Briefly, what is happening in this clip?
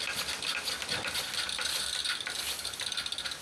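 Antique Märklin toy live-steam compound traction engine running, with a fast, even mechanical clatter from its cylinders and valve gear.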